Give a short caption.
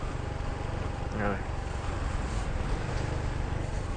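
Honda Pop 110i motorcycle's small single-cylinder engine running steadily as it rides along, mixed with wind rushing over the microphone.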